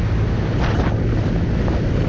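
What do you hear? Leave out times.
1977 BMW R60/7's air-cooled flat-twin engine running under way at a steady speed.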